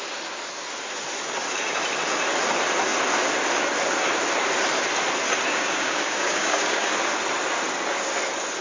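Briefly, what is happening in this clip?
Keihan 700-series two-car electric train approaching on street-running track and passing close by, its motors giving a rising whine as it nears, with wheel and running noise that swells to a loud, steady rush.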